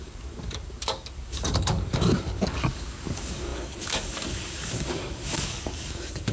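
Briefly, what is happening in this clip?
Handling noise from a phone held in the hand: rustling.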